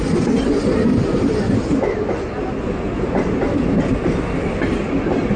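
Mumbai suburban electric local train running past the platform: a steady rumble of the coaches, with scattered clacks of the wheels over the rail joints.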